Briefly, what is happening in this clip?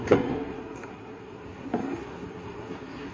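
A few short knocks and clinks as a glass ampoule and syringe are handled, three in all.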